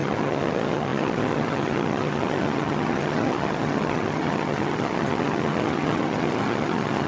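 Whitewater rapid rushing over and around boulders: a steady, unbroken rush of river water.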